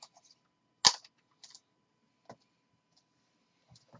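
Trading cards in hard plastic holders being handled and set down on a table: one sharp plastic clack about a second in, with a few lighter clicks around it.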